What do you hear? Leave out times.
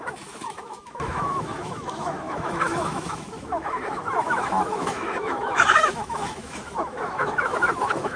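A large flock of chickens clucking.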